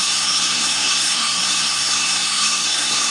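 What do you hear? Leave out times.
Steam locomotive blowing off steam: a loud, steady hiss that keeps up without a break.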